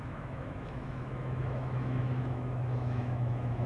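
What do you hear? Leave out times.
Jet airliner engines running.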